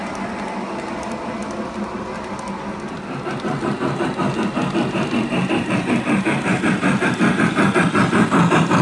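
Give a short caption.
Large-scale garden-railway model trains rolling past on outdoor track.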